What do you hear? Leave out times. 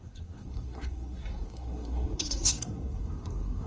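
A person eating chicken wings: picking meat off the bone with the fingers and chewing.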